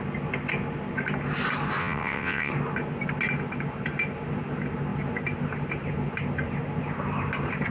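Scattered light clicks and taps from hands pushing a PTC start relay and overload onto a refrigerator compressor's terminal pins, over a steady low hum.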